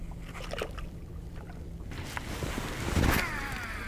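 A cast with a baitcasting rod and reel: a sudden rush about three seconds in, then the reel's spool whirring down in pitch as line pays out.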